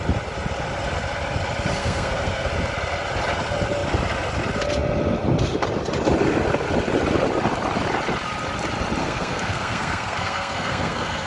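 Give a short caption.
John Deere tractor's diesel engine running steadily under load, pulling a mounted reversible plough through the soil.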